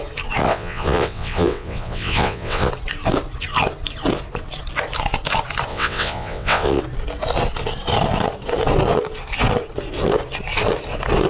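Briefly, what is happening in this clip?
Hard ice bitten and chewed close to a clip-on microphone.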